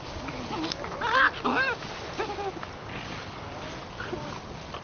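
White Swiss Shepherd puppy squealing and yelping while play-fighting with an adult dog: a quick run of short, high, arching squeals about a second in, then a few faint whines.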